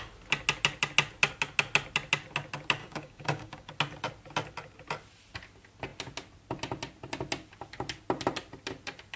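Plastic keys of a Funkey 37 children's keyboard clicking as they are pressed and spring back, a rapid run of light clicks that thins out after about five seconds. No notes sound: the keyboard is still unpowered, so only the keys' own mechanical clatter is heard.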